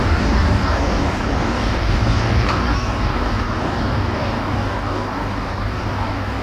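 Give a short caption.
A vehicle passing in the street, with a heavy low rumble and a high whine that slides slowly down in pitch.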